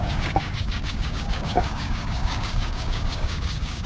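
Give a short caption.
Blue scouring sponge rubbed quickly back and forth over the painted metal side panel of a box truck, scrubbing off old lettering glue softened with oven cleaner.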